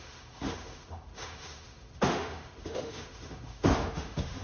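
Four heavy thumps, one to two seconds apart, each trailing off in a short rustle. The second and third are the loudest.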